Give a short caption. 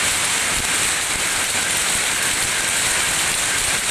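Many shuttle power looms running together in a weaving shed: a loud, steady, dense clatter in which no single beat stands out.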